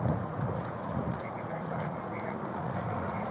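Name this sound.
voice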